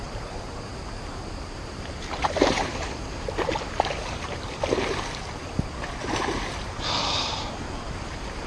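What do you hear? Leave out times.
Steady rush of shallow creek water.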